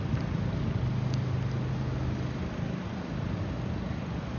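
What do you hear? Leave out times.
Steady low hum of road traffic.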